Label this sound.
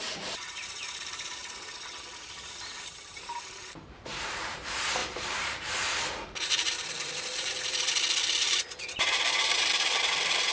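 sanding block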